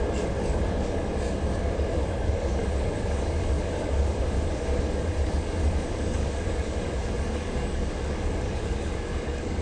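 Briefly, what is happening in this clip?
Freight train of hopper wagons hauled by an electric locomotive rolling past, with a steady rumble of wheels on rail.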